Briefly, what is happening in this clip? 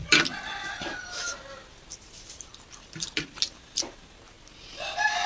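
Close-up eating sounds of rice and fish eaten by hand: chewing, lip smacks and soft clicks.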